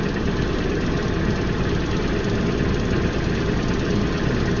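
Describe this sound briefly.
ER2R electric multiple unit under way, heard from inside the car.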